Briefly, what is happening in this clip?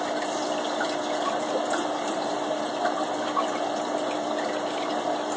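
Aquarium filter running: a steady trickle and splash of water with a constant low pump hum and small scattered drips.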